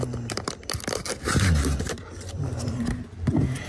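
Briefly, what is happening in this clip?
Pokémon trading cards handled and flipped through by hand.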